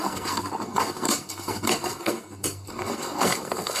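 Small cardboard box being folded shut by hand: several sharp taps and scrapes of the cardboard flaps, the loudest about a second in.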